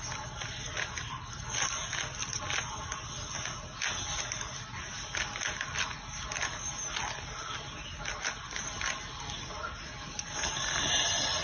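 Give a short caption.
A 3x3 Rubik's cube being turned by hand during a timed solve: irregular sharp clicks and clacks of the layers turning, in quick runs with short pauses.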